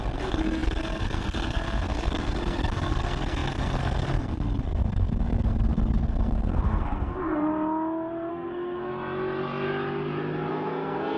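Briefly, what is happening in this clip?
Ford F100 pickup's engine through a Black Widow Widow Maker 10 muffler and X-pipe exhaust, accelerating hard through the gears.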